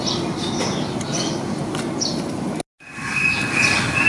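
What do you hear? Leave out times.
Birds chirping over steady outdoor background noise.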